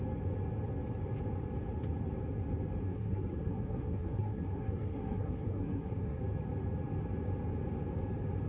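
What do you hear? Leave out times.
Cabin noise of an Airbus A319-132 climbing out after takeoff, heard from a window seat over the wing. Its IAE V2500 turbofan engines run steadily as a loud, deep rumble with a steady hum and a fainter higher tone on top.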